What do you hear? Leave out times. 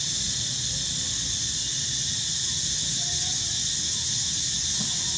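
Steady high-pitched insect chorus over a low background rumble.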